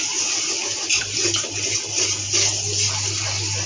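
Béchamel sauce simmering in a frying pan while a wooden spatula stirs it: a soft, even hiss with a few faint ticks of the spatula on the pan, over a low steady hum that sets in about a second in.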